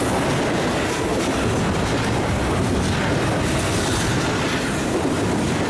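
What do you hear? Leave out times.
Double-stack intermodal freight cars rolling past at speed: steady wheel-on-rail noise with scattered knocks.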